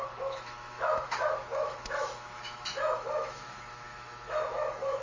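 A dog barking in short, repeated yips, in clusters of two or three about every second or two.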